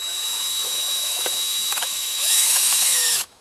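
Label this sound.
cordless drill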